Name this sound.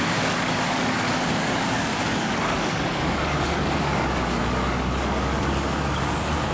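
truck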